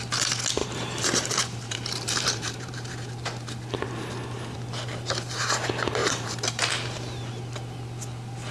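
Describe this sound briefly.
Paper release liner being peeled off thin adhesive-backed neoprene foam, and the foam handled and pressed onto a 3D-printed plastic part.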